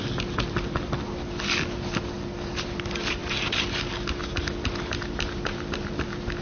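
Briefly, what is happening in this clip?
Kitchen sponge loaded with acrylic paint dabbed on a plastic embossing folder and on a plastic document-folder palette: runs of quick, light taps.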